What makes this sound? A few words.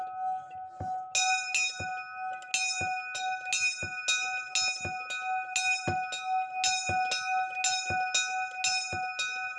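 bell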